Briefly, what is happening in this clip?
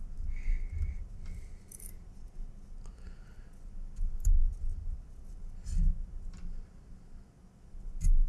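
Paracord being tightened and pulled through a woven knot with a pointed metal knotter's tool: scattered clicks of the metal tool, cord rubbing, a few short squeaks, and low bumps from handling.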